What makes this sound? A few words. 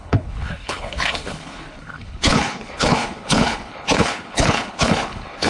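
gunshots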